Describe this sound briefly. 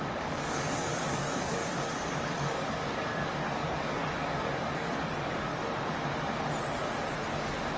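Electric passenger train running on the rails with a steady rumble.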